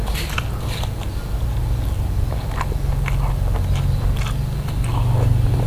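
Close-up chewing of a mouthful of rice and jengkol in chilli sauce, with scattered soft wet mouth clicks and smacks.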